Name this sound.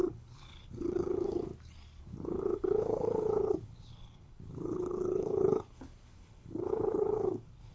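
cat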